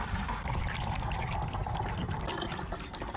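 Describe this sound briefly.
Water poured from a plastic bottle into a plastic funnel, running down into a plastic bottle below.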